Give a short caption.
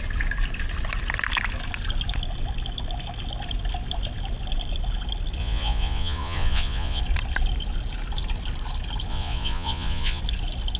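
Steady trickle and splash of water pouring into a turtle tank from a filter return, heard with the microphone under the water, with a few sharp clicks.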